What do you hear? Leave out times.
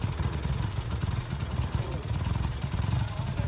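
BSA Gold Star single-cylinder four-stroke motorcycle engine running steadily at idle, with the even pulsing beat of its exhaust.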